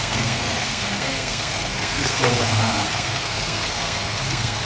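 Rohu fish pieces frying in hot oil in a steel kadai over a high flame: a steady sizzling hiss.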